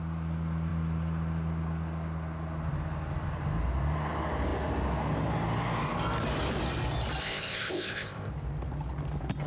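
A car driving fast, its engine note changing about two and a half seconds in, then a rushing noise that builds to a peak and cuts off just after seven and a half seconds in.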